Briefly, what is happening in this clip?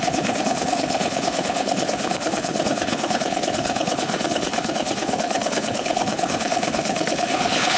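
PM Research Model 2A model steam engine running fast and steady, with a rapid, even chuffing and clatter from its cylinder.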